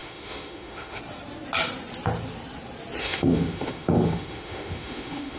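A wooden rolling pin rolling out a pea-stuffed kochuri on a board, with about six sharp knocks scattered through it where the pin strikes the board.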